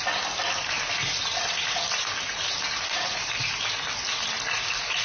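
Food sizzling in oil in a pan on the stove: a steady crackling hiss, with a few light clicks.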